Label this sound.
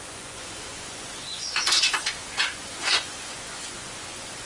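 model parts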